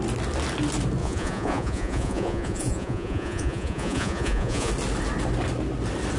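Rustling and scattered light clicks and knocks of small objects being handled and moved close to a phone's microphone.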